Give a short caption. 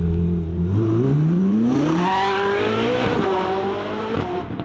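Ferrari 458 Italia's V8 through a loud Capristo exhaust accelerating hard.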